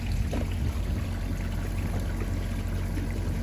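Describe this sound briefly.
A little water trickling from the open ends of pipes onto a galvanised sheet-metal trough, over a steady low rumble.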